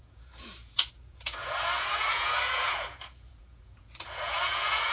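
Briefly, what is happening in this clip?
Strikemaster Lithium 40V electric ice-auger power head run unloaded, with no auger bit fitted, in four trigger bursts: each time the motor whine rises as it spins up and falls as it coasts down, the last burst the longest.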